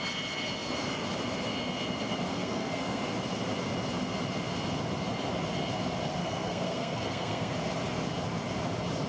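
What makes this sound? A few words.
jet engine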